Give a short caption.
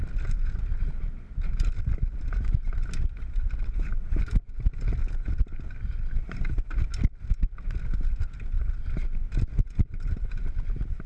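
Mountain bike ridden fast down a rough dirt trail: a constant rumble of wind buffeting the camera microphone and tyres running over dirt and stones, with frequent knocks and rattles from the bike over bumps.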